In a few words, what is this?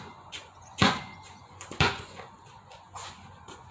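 ball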